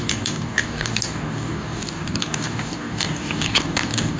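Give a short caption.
Plastic dressing sachet crinkling and crackling in the hand as it is squeezed and handled, a scatter of sharp irregular clicks over a low steady hum.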